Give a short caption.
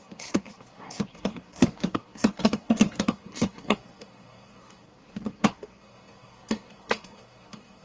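A metal wrench clicking against a bolt head as a bolt is tightened through a plastic wagon tub.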